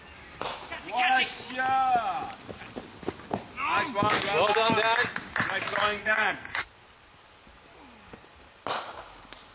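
Voices calling out across an open cricket field, with a run of several sharp impacts among them in the middle; quieter after that, then one more sharp impact near the end.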